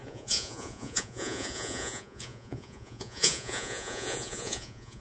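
A person slurping long kalguksu noodles from hot broth: a drawn-out sucking rasp with a few sharper sucks, the loudest about three and a half seconds in.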